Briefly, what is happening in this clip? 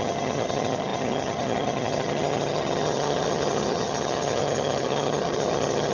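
Yamaha TZM 150's single-cylinder two-stroke engine running steadily at idle, its pitch wavering slightly, on its first start after ten years standing unused.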